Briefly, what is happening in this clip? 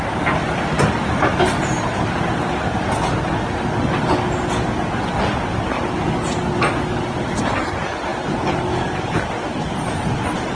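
Fujitec escalator running: a steady low rumble from the moving steps and drive.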